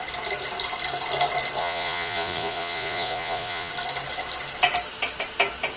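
Sparkolloid fining solution being poured from a glass measuring cup into the neck of a glass carboy of cider, a faint steady trickle. About four and a half seconds in, it breaks up into separate drips and light clicks as the cup empties.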